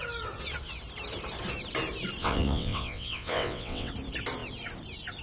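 Many birds chirping and calling, short chirps overlapping one another, over a steady high hiss, with a few louder calls now and then.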